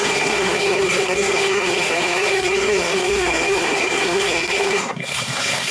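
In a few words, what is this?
electric motor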